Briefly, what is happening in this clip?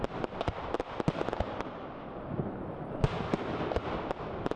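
Large professional fireworks display, with aerial shells and batteries firing and bursting in rapid, nearly continuous succession. Many sharp reports ride over a dense crackling wash, with no break.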